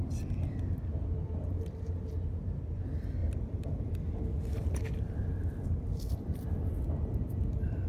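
Steady low motor rumble with a faint hum, under scattered light clicks of pebbles and clay pipe fragments being picked over by hand.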